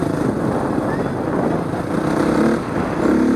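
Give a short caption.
Husqvarna 250 four-stroke dirt bike engine running while riding, heard from on the bike.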